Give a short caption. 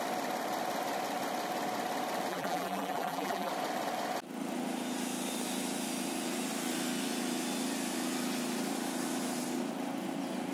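Klintsy truck crane's engine running steadily while the boom hoists a steel cage, with a steady whine over the engine note.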